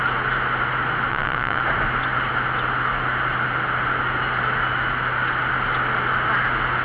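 Steady road and wind noise of a moving vehicle: an even hiss with a low hum underneath, unchanging throughout.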